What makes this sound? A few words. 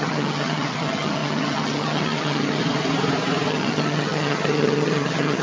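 vehicle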